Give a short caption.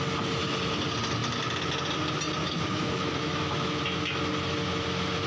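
Borewell drilling rig running: a loud, steady machine noise with a constant hum under it.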